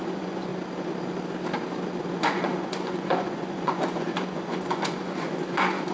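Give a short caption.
Irregular light clicks and taps of a horizontal window blind's valance being pressed onto its headrail.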